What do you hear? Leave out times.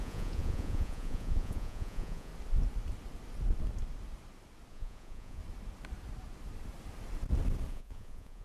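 Thunderstorm: a low rumble of thunder with wind and rain.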